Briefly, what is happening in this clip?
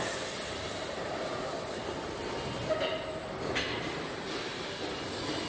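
Car body-shop assembly-line machinery.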